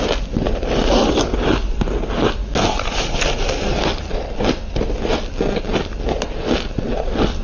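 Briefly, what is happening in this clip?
Mouthfuls of shaved ice being bitten and chewed close to the microphone: a dense run of crunching crackles and small clicks.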